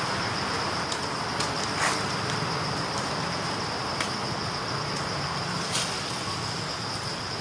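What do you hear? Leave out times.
Insects droning with one steady high-pitched tone, with a few faint clicks scattered through.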